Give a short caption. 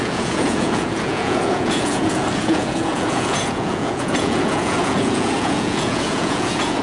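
Freight train cars rolling past.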